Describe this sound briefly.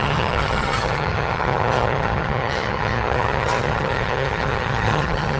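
Diesel engine of a 2007 Peterbilt 386 tractor with no trailer, running as the tractor drives.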